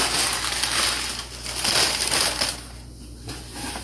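Brown packing paper being crumpled and pulled out of a shipping box: a dense crinkling rustle, loudest around one and a half to two and a half seconds in, that then dies down.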